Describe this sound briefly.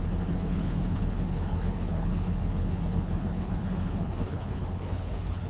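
Engine of a river tour boat running as it manoeuvres just off the pier: a steady low drone that swells and eases a little.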